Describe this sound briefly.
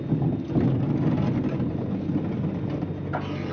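A farm vehicle's engine running, heard from inside its cab.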